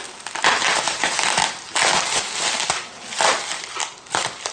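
Plastic bubble wrap crinkling in uneven bursts as it is handled and slit open with a small knife.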